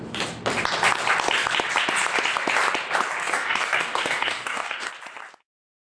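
Audience applauding, rising about half a second in and cutting off suddenly near the end.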